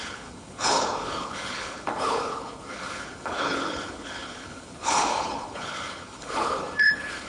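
A person breathing hard from exertion, with a strong exhale about every a second in rhythm with repeated lunge-and-overhead-press reps. Near the end an interval timer beeps twice, a second apart, marking the end of the work interval.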